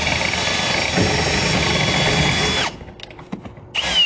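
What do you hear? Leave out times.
Cordless Milwaukee Fuel drill triggered in several short bursts, each spinning up and down.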